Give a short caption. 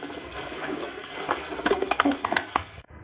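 Toilet flushing: water rushing and swirling loudly down the bowl.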